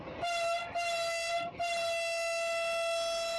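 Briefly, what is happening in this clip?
Vande Bharat Express running at speed, heard as an even rush of running noise from inside the driver's cab.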